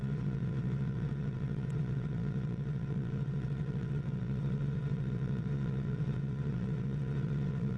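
Steady drone of the Sirius TL-3000's Rotax 912 flat-four engine and propeller in a climb, heard from inside the cockpit. It runs at an even pitch, low and humming.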